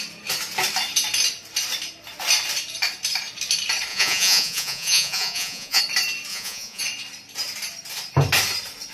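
A bundle of metal medals on ribbons clinking and jangling against each other and against the metal shaft of a guan dao as they are lifted off it, with a heavier knock about eight seconds in.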